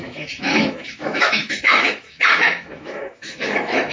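Small puppies play-fighting, giving a handful of short, separate yaps and growls.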